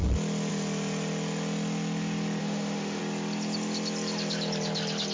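A deep low rumble cuts off abruptly under half a second in, then a diesel drag-racing semi truck's engine is held at steady revs during a burnout, with crackling tyre noise building over the last two seconds or so.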